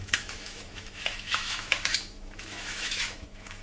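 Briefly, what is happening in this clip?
Kitchen knife cutting through a baked tart's pastry in a foil tin: a scatter of faint crackles and soft clicks as the blade presses through the crust and against the foil. A steady low hum runs underneath.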